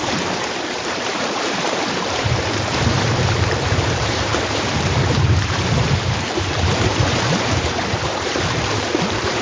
düssel nahe fussgängerbrücke aus wald kommend - mono direktmikrophonierung -aufnahme aus dem frühjahr 2007
soundmap nrw:
social ambiences/ listen to the people - in & outdoor nearfield recordings